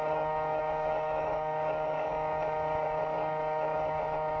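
Battery-driven motor generator (a Gerard Morin replication) running at steady speed: a loud, steady whine made of several tones.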